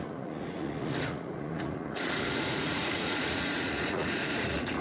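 Close-miked chewing of a mouthful of instant noodles, with wet clicking mouth sounds, a longer hissing stretch in the middle and a sharp click a little after four seconds.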